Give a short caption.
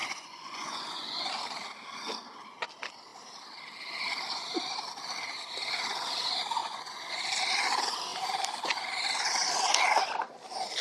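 Radio-controlled truck driving on asphalt, its motor and tyres swelling and fading as it speeds up, slows and turns.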